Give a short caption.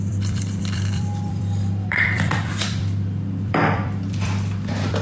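Kitchenware clinking off to the side.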